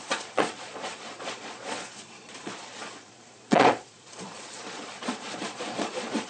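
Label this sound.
felt rubbing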